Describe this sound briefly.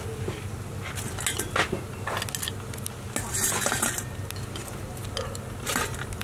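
Metal tongs and fried frogs handled on a plate.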